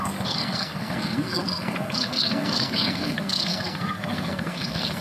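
Outdoor ambience of small birds chirping repeatedly in short high calls, with people talking in the background.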